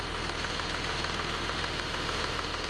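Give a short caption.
Caterpillar 3126 inline-six diesel idling steadily with its even diesel clatter, heard up close in the open engine bay. A sweet-sounding engine that the seller says has no blow-by.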